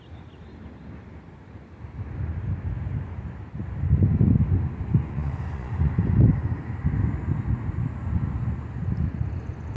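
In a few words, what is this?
car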